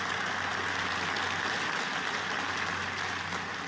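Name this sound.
audience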